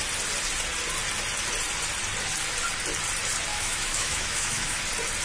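Sugar syrup boiling vigorously in a nonstick pan: a steady bubbling hiss. The syrup is still short of one-string consistency.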